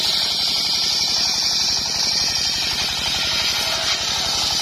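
Engine-driven circular saw bench running with a steady, rapid engine pulse; near the end its blade is ripping a mahogany log lengthwise.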